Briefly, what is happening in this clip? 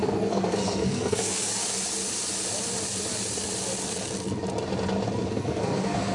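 Traditional stone corn mill running: the upper millstone turning, with a steady mechanical clatter from the mill and its wooden feeder under the grain hopper.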